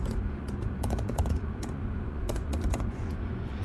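Typing on a computer keyboard: a run of irregular, short key clicks, over a steady low background hum.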